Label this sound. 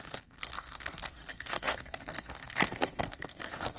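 card pack wrapper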